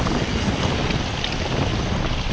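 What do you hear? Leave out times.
Wind rushing over a chest-mounted action camera's microphone on a fast mountain bike descent, mixed with the tyres rolling over dirt and the Trek Slash rattling over bumps.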